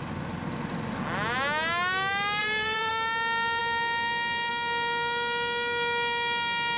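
Centrifugal air blower at the pulsejet engine's intake spinning up to start the engine: a whine that rises in pitch about half a second in, then holds at a steady high tone over a low rumble.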